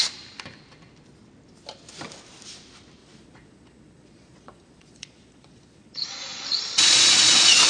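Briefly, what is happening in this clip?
Cordless drill boring into a solar panel's aluminum frame in two short runs.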